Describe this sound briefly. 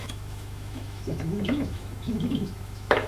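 Metal telescope focuser and focus motor being handled on a wooden table: a few sharp clicks and knocks.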